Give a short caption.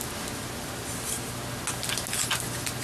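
Plastic cling wrap crinkling and rustling as it is handled and folded around a small vise, in irregular spells with quieter gaps in between. A faint steady low hum runs underneath.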